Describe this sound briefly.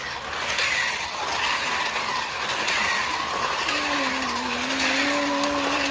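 Small electric slot cars on a plastic 1:43-scale track, their motors whirring as they lap.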